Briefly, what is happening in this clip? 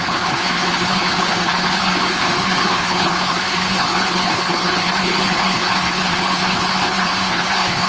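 Countertop blender motor running steadily, blending spinach, banana and water into a smoothie.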